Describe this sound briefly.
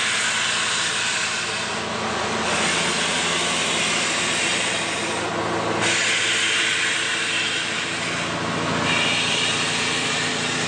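Union Pacific 844, a 4-8-4 steam locomotive, pulling away slowly.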